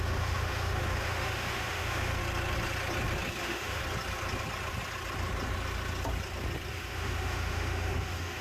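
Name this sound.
excavator engine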